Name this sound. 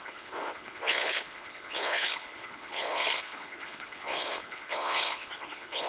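ferret-badger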